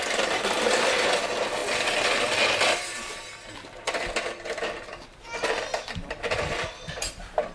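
Heavy carved wooden danjiri float being shoved along on wheeled dollies: a dense rattling grind for about three seconds, then scattered knocks and clicks as it is nudged into place.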